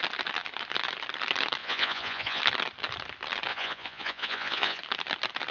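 Steady rain falling, a dense run of small drop ticks over an even hiss.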